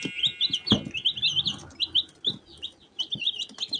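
A box of three-day-old chicks peeping: a steady run of short, high cheeps from many birds at once, with a few soft taps among them.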